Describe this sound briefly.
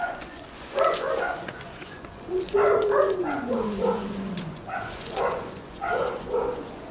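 A dog whimpering and yipping again and again.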